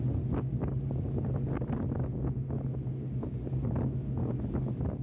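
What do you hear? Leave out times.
RIB speedboat engine running with a steady low drone, wind buffeting the microphone. A flurry of sharp knocks.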